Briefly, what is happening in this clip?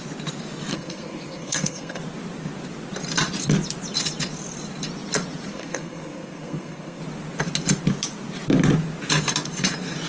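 Handling of a wire basket and a black plastic housing as they are fitted together: irregular clicks and taps of thin metal wire against hard plastic.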